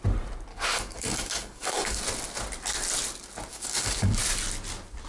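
Clear plastic shrink wrap being torn and peeled off a cardboard trading-card box, crinkling rustle with a few sharp rips, and a dull knock about three and a half seconds in as the box meets the table.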